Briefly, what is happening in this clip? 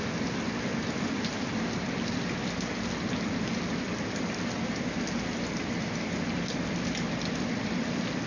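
Heavy rain pouring steadily onto a concrete platform: an even hiss with many scattered close drop hits.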